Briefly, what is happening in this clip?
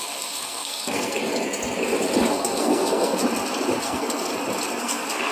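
Film soundtrack ambience: a faint steady hiss.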